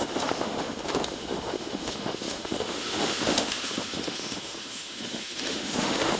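Bicycle rolling along a paved path, with a steady clatter of small rattles and knocks from the bike as it goes.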